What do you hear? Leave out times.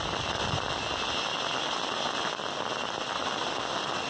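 Steady monsoon rain, a dense even hiss of falling drops.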